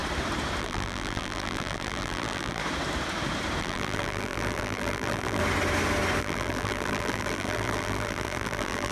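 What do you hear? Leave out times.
Plasser & Theurer PM 1000 URM formation rehabilitation machine working the trackbed: a steady din of its engines and machinery.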